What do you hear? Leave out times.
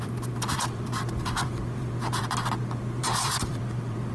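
Felt-tip pen writing on lined notepad paper: a run of short, irregular scratchy strokes. A steady low hum runs underneath.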